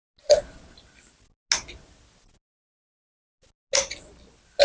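Kitchen shears cutting along the backbone of a whole raw chicken: four sharp snips, with a long pause between the second and the third.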